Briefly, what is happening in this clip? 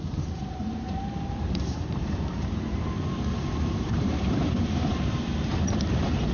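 Car engine and road noise heard from inside the cabin while driving slowly on a rough, narrow road, a steady low rumble with a few knocks.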